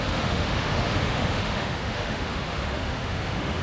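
Ocean surf washing against the rocks at the foot of a sea cliff, a steady rushing noise, with some wind rumbling on the microphone.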